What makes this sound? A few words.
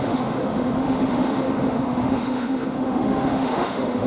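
freight train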